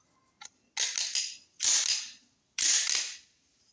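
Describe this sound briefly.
Steel slide of a Pakistani-made 30 bore seven-shot pistol being racked back and forth by hand.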